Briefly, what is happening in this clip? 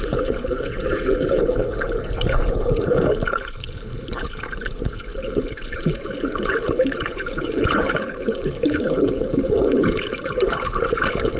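Sea water moving around a camera held just below the surface in shallow water: a muffled, continuous wash scattered with many small clicks and pops.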